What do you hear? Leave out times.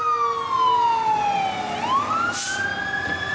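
A 2018 Spartan Metro Star / Smeal fire engine's diesel engine runs as the truck pulls out.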